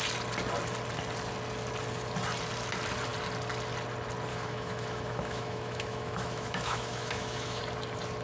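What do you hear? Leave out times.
Onions, peppers and bacon sizzling in a frying pan over a steady low hum.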